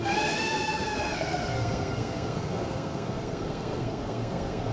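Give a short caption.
Subway train pulling into the platform and braking to a stop, with steady running rumble.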